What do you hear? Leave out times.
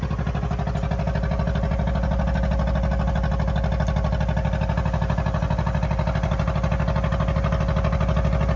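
Fishing boat's engine running steadily under way.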